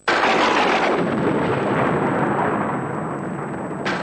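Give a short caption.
A steady low electrical hum.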